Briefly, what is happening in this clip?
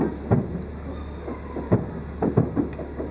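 Distant aerial firework shells bursting in a rapid finale barrage.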